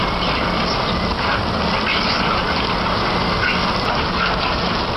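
Bucket-wheel excavator 258 (O&K) at work, a steady dense mechanical rumble from the giant digging machine. Irregular short squeaks and squeals sound over it.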